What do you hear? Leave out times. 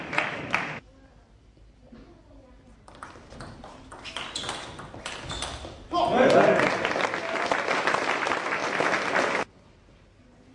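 Spectators in a sports hall clapping and cheering in three bursts between table tennis points, with one loud shout in the long middle burst. In the quieter gaps, the table tennis ball clicks sharply off bats and table.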